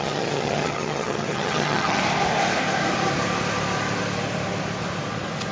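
A motor vehicle passing by, its engine and road noise swelling to a peak about two seconds in, then slowly fading.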